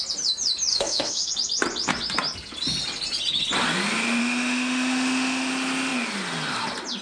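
Electric food processor motor spinning up, running steadily for about two and a half seconds, then winding down as it mixes dry canary egg food. Canaries sing in quick high chirps before the motor starts and again as it stops.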